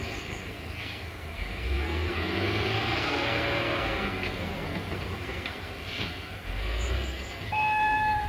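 Diesel-electric locomotive 65-0920-2 rumbling in the distance as it approaches, with one short horn blast about seven and a half seconds in.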